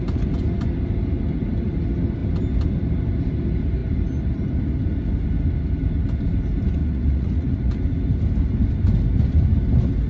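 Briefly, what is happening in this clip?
Steady low rumble of a jet airliner's cabin while it taxis after landing, with the engines running at low taxi power, heard from inside the cabin.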